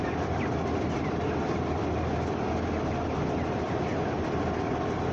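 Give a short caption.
A large flock of 22-day-old broiler chickens chattering without pause, with scattered high peeps, over a steady mechanical drone from the shed.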